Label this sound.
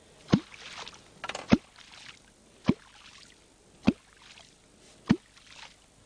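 catfish clonk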